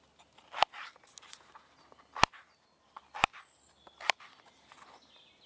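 Small camp kitchen knife slicing through raw potato onto a chopping board. Each cut ends in a sharp click of the blade on the board, four times at irregular intervals, with softer scraping between.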